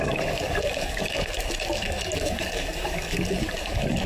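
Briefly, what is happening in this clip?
Scuba diver breathing through a regulator underwater.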